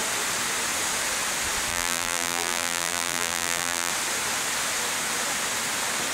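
Steady, even hiss with no distinct events, brightest in the high treble.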